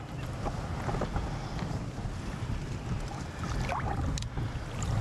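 Shallow muddy swamp water sloshing and splashing as people wade and work through it, under a steady rumble of wind on the microphone.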